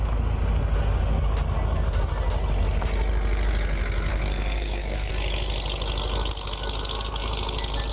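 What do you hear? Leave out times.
A car engine running as a car drives off over a gravel lot.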